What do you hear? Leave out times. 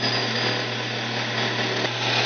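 Lathe motor running with a steady low hum while a drill bit bores into an Amboyna burl duck call blank, giving irregular bursts of scraping cutting noise.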